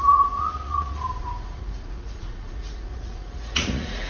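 A person whistling a single wavering note that slowly drifts lower and stops about one and a half seconds in, followed by faint room tone and a short rustle near the end.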